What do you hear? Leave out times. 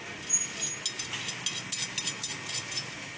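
Steel spokes and spoke nipples clinking and tapping against a chrome Honda CD 70 motorcycle rim and hub as the wheel is laced by hand: light metallic clicks, coming in several denser clusters, over steady background noise.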